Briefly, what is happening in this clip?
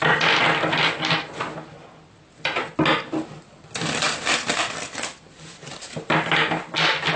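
A deck of tarot cards shuffled by hand, the cards rustling and clicking against each other in a string of short bursts with brief pauses between them.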